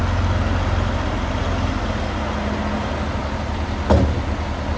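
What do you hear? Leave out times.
Diesel engines of heavy-haulage trucks running steadily under load at low speed as they move an oversize load.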